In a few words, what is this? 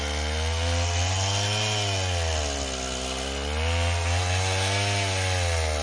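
chainsaw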